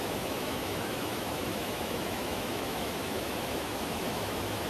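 Loud, steady rush of flowing river water.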